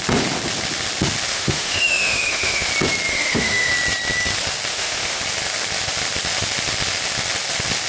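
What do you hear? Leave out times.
Fireworks going off close by.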